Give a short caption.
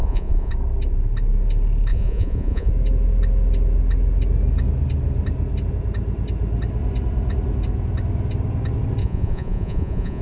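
Heavy truck's diesel engine running at low speed, heard as a steady low rumble inside the cab, with a quick, even ticking of the turn-signal flasher over it.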